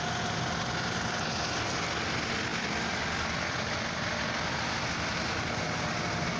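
Vehicle engine running, heard from inside the cabin: a steady, even drone.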